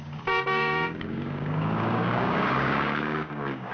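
A car horn sounds one short honk about half a second in, over a car engine that grows louder as it approaches. Near the end the engine's pitch falls as the car slows and pulls up.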